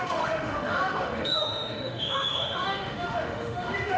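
Two short blasts of a referee's whistle, the second a little lower in pitch, over voices shouting in the hall as the wrestling bout restarts.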